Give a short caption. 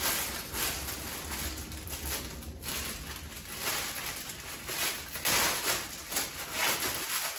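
Clear plastic bag crinkling and rustling as it is handled and pulled open.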